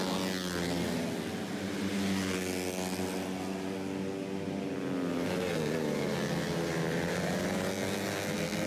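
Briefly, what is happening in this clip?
Yamaha Jupiter four-stroke underbone race motorcycles running at high revs, several engines at once.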